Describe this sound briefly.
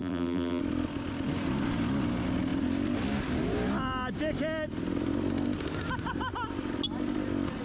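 Dirt bike engine running on a trail, its revs rising and falling with the throttle.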